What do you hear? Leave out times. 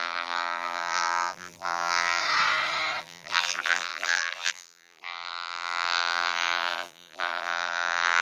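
A badger seized by a pit bull, screeching loudly and harshly in its grip.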